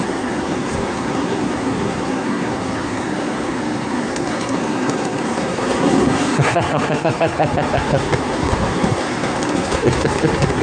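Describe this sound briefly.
Shallow river flowing steadily over stones.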